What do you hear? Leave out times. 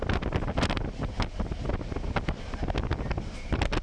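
Loud, gusty wind buffeting the microphone, with constant irregular thumps and crackle over a heavy low rumble.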